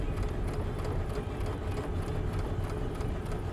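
Electric sewing machines stitching: a rapid, even run of needle strokes over a steady motor hum.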